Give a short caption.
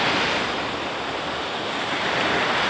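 Sea surf washing against a rocky shore: a steady rush of water that swells and ebbs in about four slow surges.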